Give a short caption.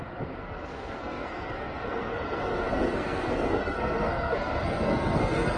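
JR West 213 series electric train crossing a steel truss bridge: a steady rumble of wheels on rails and bridge girders.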